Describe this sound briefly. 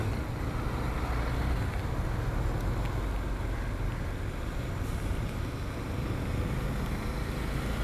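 Honda CB300 motorcycle riding on a wet road: a steady, heavy low rumble of wind on the microphone over the single-cylinder engine running and the tyres hissing on the wet asphalt.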